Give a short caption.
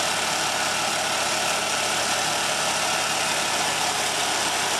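Homemade sawmill driven by an old golf cart's engine, running steadily and loudly without letting up.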